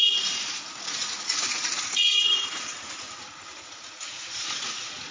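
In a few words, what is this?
vehicle horn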